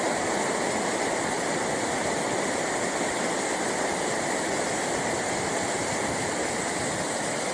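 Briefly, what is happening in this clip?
Waterfall running in flood, a normally trickling fall swollen with high water, giving a steady, continuous rush of falling water.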